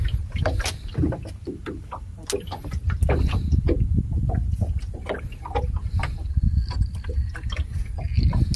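Low steady rumble of wind and water around a small open fishing boat, with scattered sharp clicks and knocks, several a second, as a longline is hauled in by hand over the gunwale and fish are handled into a plastic crate.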